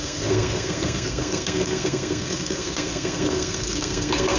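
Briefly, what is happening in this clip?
Shredded chicken sizzling in hot oil with onion and garlic in a stainless steel pot, stirred with a spatula that scrapes and clicks against the metal now and then.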